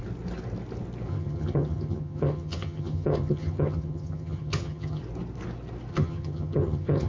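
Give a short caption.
Wire whisk stirring banana bread batter in a glass mixing bowl.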